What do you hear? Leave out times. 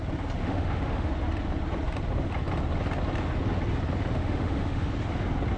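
Motorcycle engine running steadily at low speed on a ride along a dirt track, with a few brief rattles now and then from the rough surface.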